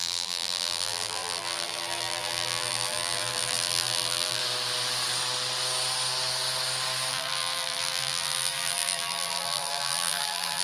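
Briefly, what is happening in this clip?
Engines of a twin-engine DC-3-type propeller airliner running loud and steady.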